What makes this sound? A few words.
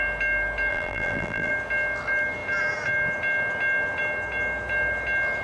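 crossing bell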